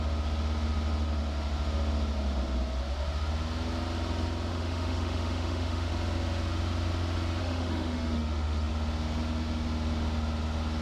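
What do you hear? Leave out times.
Exhaust of a Toyota 2SZ-FE 1.3-litre four-cylinder engine idling steadily at the tailpipe.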